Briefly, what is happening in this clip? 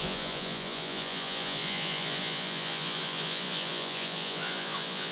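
Garden hose pistol spray nozzle spraying a fine jet of water over a piece of raw chicken.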